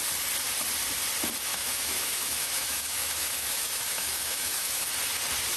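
Cubed beef stir-frying in oil in a hot pan, sizzling steadily. The beef is already seared firm.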